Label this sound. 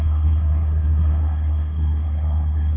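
golf club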